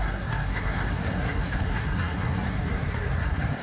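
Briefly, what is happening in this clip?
ALCO WDG-3A diesel locomotive's 16-cylinder engine chugging under load as it pulls an express train away.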